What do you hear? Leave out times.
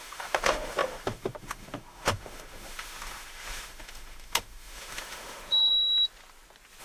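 Irregular clinks, knocks and rattles of metal cooking gear and a tin can being handled and set out, including a tin's lid being peeled back.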